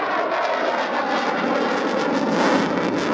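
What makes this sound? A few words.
jet engine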